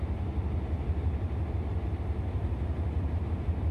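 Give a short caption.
Hitachi diesel-electric locomotive No. 4505 idling at a standstill: a steady, deep, unchanging drone.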